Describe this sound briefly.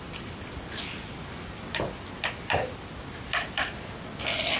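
A cat pawing at a wooden ball-track toy: a handful of sharp clicks from the wooden balls knocking in the track.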